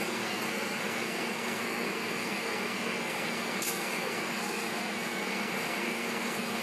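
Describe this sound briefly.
Mould laser welding machine running: a steady mechanical hum with several low steady tones, and a few faint clicks.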